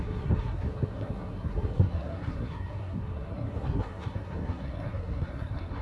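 Mainline diesel locomotive running under power as it draws its train away along the line, a steady low engine rumble with a few short sharper knocks.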